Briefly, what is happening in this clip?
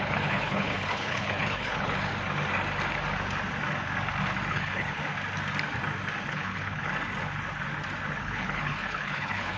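A steady low engine or motor hum under a broad, even hiss.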